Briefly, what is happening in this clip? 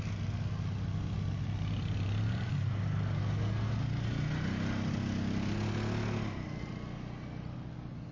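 Rebuilt Arctic Cat ATV engine running.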